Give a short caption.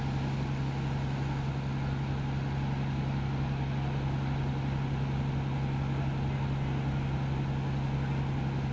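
Fire truck engine running steadily with a low drone.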